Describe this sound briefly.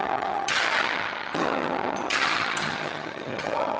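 Ball hockey sticks striking the ball and the hardwood gym floor during play: a steady run of sharp, irregular clacks and slaps, each echoing in the hall, with scattered shouts from the players.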